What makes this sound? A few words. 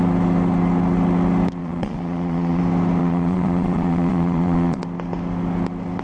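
paramotor engine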